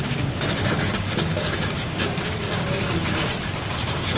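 Pen scratching faintly on lined paper as words are written by hand, in short uneven strokes.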